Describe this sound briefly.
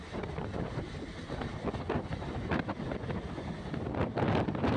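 Wind buffeting the microphone of a moving motorcycle in uneven gusts, over the steady noise of the bike and road.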